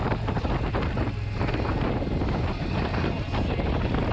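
A 2020 Indian Challenger's V-twin engine running steadily at cruising speed, a constant low drone, with wind buffeting the microphone over it in ragged gusts.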